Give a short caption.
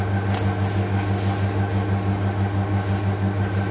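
Steady low electrical hum of kitchen machinery, with a few light clicks and taps.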